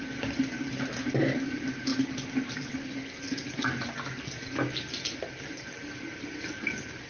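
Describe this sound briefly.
Teeth being brushed with a manual toothbrush: faint scrubbing over a steady low hum.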